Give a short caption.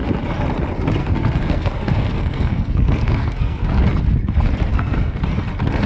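Commencal Meta Power electric mountain bike descending a rough dirt-and-stone singletrack: tyres rolling and chattering over the ground, steady wind rush on the microphone, and small knocks and rattles from the bike.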